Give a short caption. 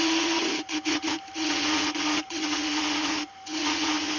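Wood lathe running with a steady hum while a tool works the spinning walnut, giving a hissing cut. The sound breaks off briefly many times.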